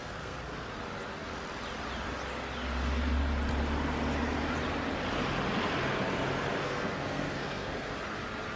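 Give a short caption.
Engine noise of something passing: a steady background rumble that swells to its loudest.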